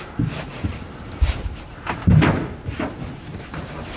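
Quilted cargo blankets being spread and tucked over an aircraft tail assembly on a trailer floor: fabric rustling with a few scattered knocks and thumps, the loudest a little over two seconds in.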